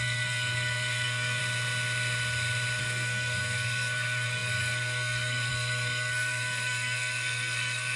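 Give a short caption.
Hobby CNC router's spindle running steadily while the cutter mills sheet stock: a constant high whine over a low hum.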